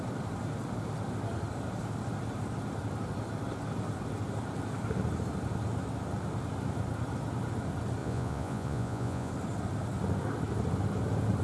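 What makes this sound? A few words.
urban ambience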